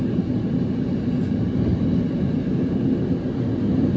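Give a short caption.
Heritage steam train's coaches running along the rails, heard from an open coach window: a steady rumble with a low hum.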